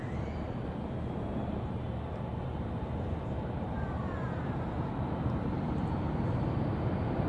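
Jet airliner on final approach with gear down, its engines a steady low noise that grows gradually louder as it comes closer.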